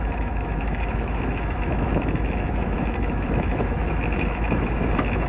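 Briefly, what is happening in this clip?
Alaska Railroad diesel locomotive under way: a steady engine drone mixed with the rumble of wheels rolling on the rails, heard from the front of the locomotive.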